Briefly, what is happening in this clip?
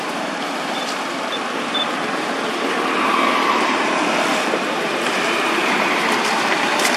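Steady rushing background noise.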